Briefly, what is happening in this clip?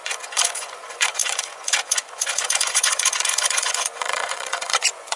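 Scattered light clicks, taps and small metallic rattles of tools and materials being handled during measuring.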